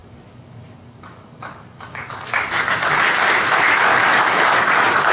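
Audience applauding: a few scattered claps about one and a half seconds in swell into full applause, which begins to thin out near the end.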